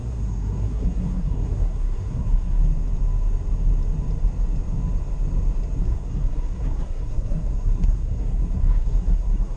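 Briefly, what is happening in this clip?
Off-road vehicle driving across a rough grass field, heard from inside the cab.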